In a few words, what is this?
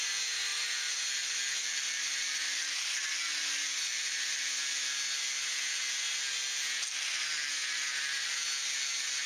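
angle grinder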